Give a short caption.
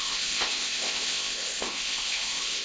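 A steady hiss runs throughout.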